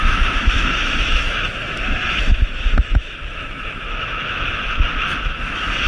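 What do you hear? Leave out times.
Wind buffeting an action camera's microphone during a fast ski descent, with the steady hiss of skis sliding and scraping over packed snow.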